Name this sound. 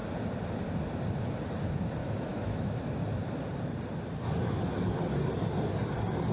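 water jet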